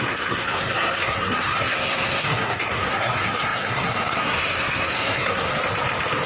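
Shopping-mall background noise: a steady even hum with a faint high tone running through it and light rapid ticking, with no loud event.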